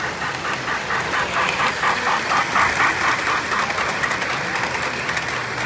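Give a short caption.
Model steam train running past on a three-rail layout.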